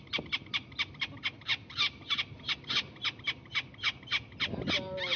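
Peregrine falcon calling in a fast, even run of short, sharp notes, about five a second. A person's voice joins near the end.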